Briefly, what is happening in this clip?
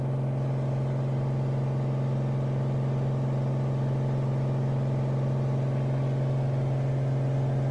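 Cirrus SR22's six-cylinder Continental piston engine and propeller running steadily at about 2,000 RPM, heard from inside the cockpit.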